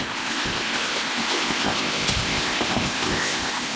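Steady rushing of a nearby stream, with a few faint handling ticks as a jacket is lifted out of a backpack.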